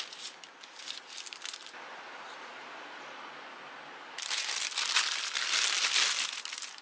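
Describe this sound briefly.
Plastic candy bags of Hershey's chocolates crinkling and crackling as they are handled, torn open and emptied, with bits of foil wrapper. It comes in bursts.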